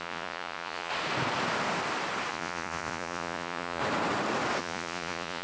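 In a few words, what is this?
ocean waves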